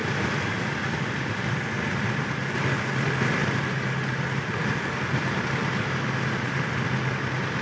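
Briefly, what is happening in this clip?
Steady road and engine noise inside a car's cabin while driving.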